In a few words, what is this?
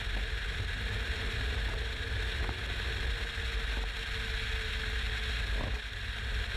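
car engine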